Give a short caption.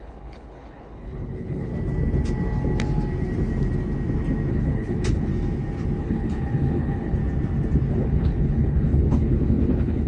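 A steam locomotive and its train pass along the platform.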